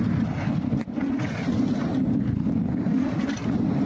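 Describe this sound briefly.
Heavy wind buffeting on the microphone of a camera riding a downhill mountain bike, with the bike rattling and knocking over rough trail throughout.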